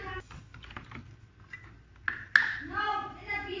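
A metal spoon clicking lightly against a plastic tub while sugar is stirred into tea, then two sharper knocks about two and a half seconds in as the spoon is tapped or set down. A voice is heard briefly at the start and after the knocks.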